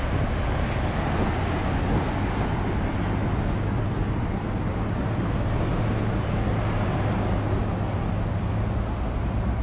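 Niagara Falls heard close up: a deep, steady rushing of falling water.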